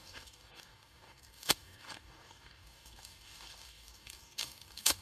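Wet clay-and-grass mud slapped and pressed into place by hand, a few sharp wet slaps over a quiet background, the loudest about a second in and two more near the end.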